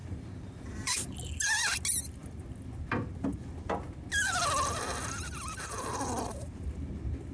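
Cooling-system pressure tester's hand pump being worked on the coolant reservoir to pressurize the system and find a leak in a rusted coolant pipe: a few squeaky strokes and clicks, then, about halfway through, a hiss with a squeal that falls in pitch over about two seconds.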